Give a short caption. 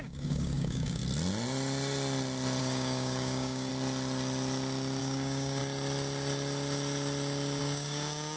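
Portable fire pump engine running steadily.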